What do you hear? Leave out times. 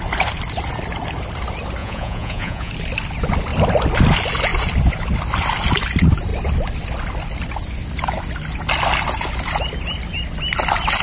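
Water splashing and sloshing in irregular bursts as hands grope and stir through the mud of shallow, muddy water while fishing by hand.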